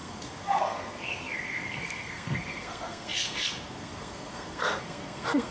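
Birds calling in a tree: a short warbling phrase about a second in, then a few short, harsh single calls.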